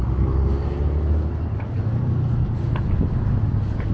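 Outdoor street ambience: a steady low rumble of road traffic, with a passing vehicle's engine note heard in the first couple of seconds.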